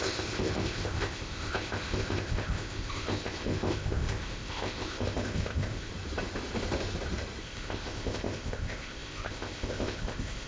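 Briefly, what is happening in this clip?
Coal hopper cars of a freight train rolling past: a steady, loud rumble of steel wheels on rail, with repeated clicking and clacking as the wheels cross rail joints.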